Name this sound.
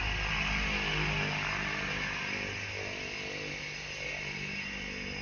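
turboprop aircraft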